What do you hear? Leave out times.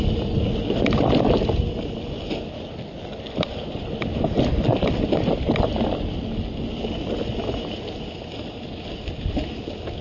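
Mountain bike rolling over a dirt singletrack trail.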